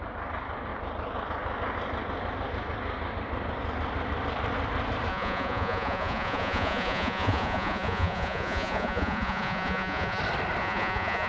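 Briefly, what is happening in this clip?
Steam locomotive hauling a passenger train as it approaches.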